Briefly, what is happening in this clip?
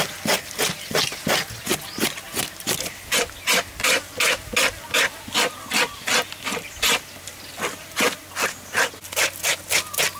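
Water runs from a tap and splashes onto raw tripe being rinsed.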